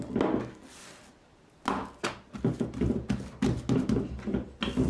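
Wooden rolling pin and hands working dough on a wooden tabletop: a sharp knock about half a second in, a brief lull, then another knock and a quick run of knocks and thuds, three or four a second.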